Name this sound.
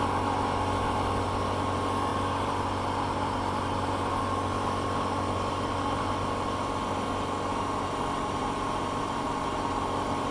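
milling machine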